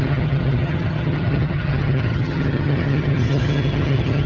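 Steady road and engine noise of a moving car, heard from inside the cabin, with a constant low hum.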